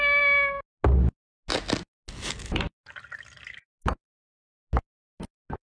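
A cat meows once, a single call of about a second that falls slightly in pitch. It is followed by a string of short noisy bursts and sharp clicks.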